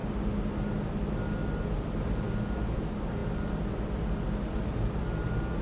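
Steady engine drone of heavy container-port machinery (gantry crane and terminal tractor), with a few short high warning beeps at intervals.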